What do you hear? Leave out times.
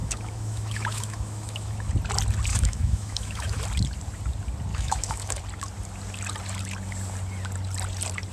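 Kayak paddle dipping into canal water.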